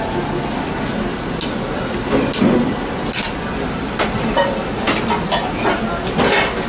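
Steel teppanyaki spatulas and a steel dome cover clicking and scraping on a flat steel griddle: a string of irregular sharp metal clicks, some in quick pairs, over a low steady hiss.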